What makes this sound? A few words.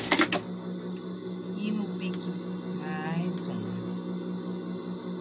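sewing machine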